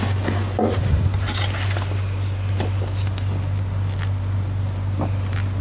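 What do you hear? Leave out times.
Hands handling a cardboard router box and its paper insert: scattered taps, scrapes and paper rustles.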